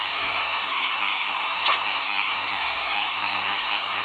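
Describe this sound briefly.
Shortwave radio static from a smartphone SDR receiver in AM mode: a steady hiss with a faint hum underneath.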